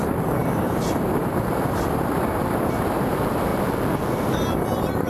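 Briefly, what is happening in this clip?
Strong, steady wind rushing over the harness-mounted camera's microphone during tandem paraglider flight.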